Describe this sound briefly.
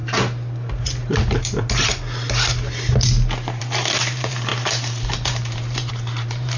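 Plastic wrap on trading card packs crinkling and tearing as it is pulled off by hand, with frequent sharp clicks and clatter of hard plastic card cases being handled. A steady low hum runs underneath.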